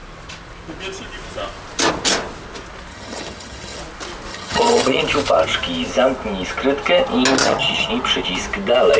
Poznan, Piatkowo district, in fornt of Tesco store - parcel pick up machine
picking up a book from an parcel machine.